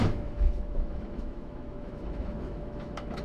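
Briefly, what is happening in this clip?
Door and handling noises.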